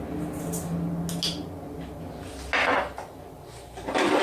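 Two short clatters of kitchen utensils being handled at a stainless steel mixing bowl, about three and four seconds in, over a faint low hum.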